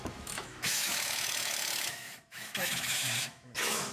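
Handheld power tool running in three runs of about a second each, starting about half a second in, spinning a nut off the sway bar end link. A few light metal clicks come before it.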